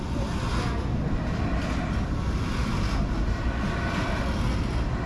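Hyper Jump amusement ride running, heard from a rider's seat: a steady low rumble with a rushing noise that swells and fades about once a second as the ride moves.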